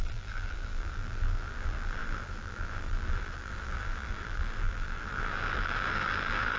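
Wind buffeting the microphone of a head-mounted camera while skiing downhill, with the hiss of skis running over packed, groomed snow. The hiss grows louder near the end.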